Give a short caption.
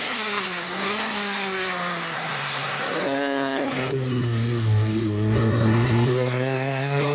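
Peugeot 106 1600 rally car's four-cylinder engine driven hard at high revs, the pitch rising and falling sharply again and again as the car climbs.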